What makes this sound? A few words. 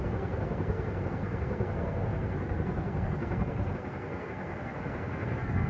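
jet airliner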